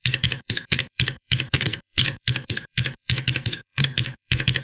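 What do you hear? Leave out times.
Computer keyboard typing.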